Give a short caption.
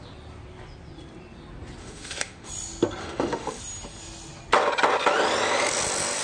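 A few knocks.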